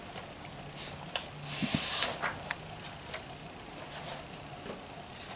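Soft rustling of paper as a workbook page is turned over, loudest about one and a half seconds in, with a few faint clicks and taps of the pages being handled.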